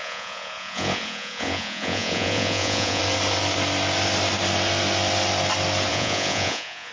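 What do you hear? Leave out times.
Honda GX35 four-stroke brush cutter engine running at a steady high speed while cutting grass.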